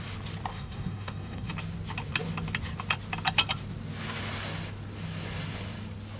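Light metallic clicks and ticks as a chrome-plated brass doorknob air filter is unscrewed by hand from a brass intake fitting, thickest and loudest toward the middle, over a steady low hum.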